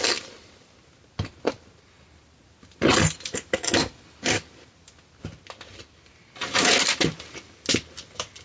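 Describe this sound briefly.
Cowboy boot grinding a small diecast metal and plastic toy tractor against a concrete floor: irregular crunching, crackling and scraping of metal and plastic fragments, with short pauses between.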